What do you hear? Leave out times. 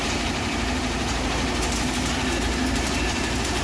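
Tata tipper truck's diesel engine running with a steady low rumble while its raised dump body lowers.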